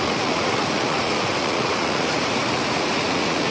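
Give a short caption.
Shallow river rushing over and between boulders in small rapids: a steady, unbroken rush of water.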